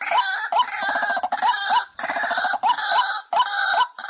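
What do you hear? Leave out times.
White-breasted waterhen calling.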